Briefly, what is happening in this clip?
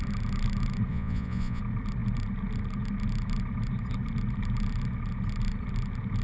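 Cessna 150's Continental O-200 four-cylinder engine and propeller running steadily as the plane rolls along the runway.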